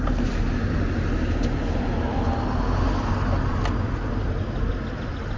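Steady low rumble of riding an electric bike: wind on the microphone and tyres rolling, with a few light clicks.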